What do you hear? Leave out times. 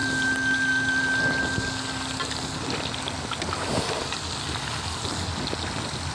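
Snails sizzling in their shells in a hot clay grilling pan, with small clicks and clinks of a metal spoon as liquid is spooned into the shells.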